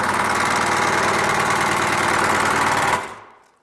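Cordless impact driver hammering a screw through the cabinet side into a fridge gable panel: a steady, rapid rattle that stops about three seconds in.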